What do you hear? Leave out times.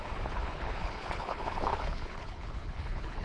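Wind buffeting the microphone while riding an e-bike: a loud, steady, deep rushing noise.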